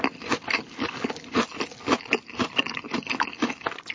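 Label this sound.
eating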